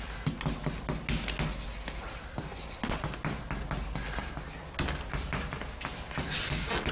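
Chalk writing on a blackboard: a quick, irregular run of sharp taps and short scratches as symbols are written.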